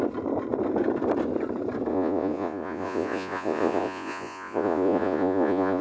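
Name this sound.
water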